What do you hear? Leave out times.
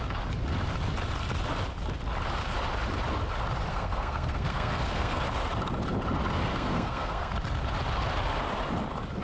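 Wind buffeting the camera microphone during a downhill ski run.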